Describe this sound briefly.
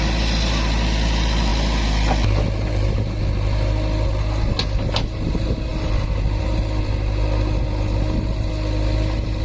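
Diesel engine of a JCB 3DX backhoe loader running steadily as the backhoe digs earth and swings to dump it into a truck, with a few brief sharp knocks along the way.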